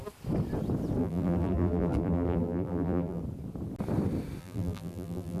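Wind buffeting the microphone, a heavy low rumble that starts suddenly about half a second in and keeps on gusting.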